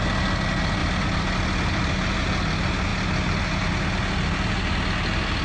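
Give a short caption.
A large engine idling steadily with a low, even hum.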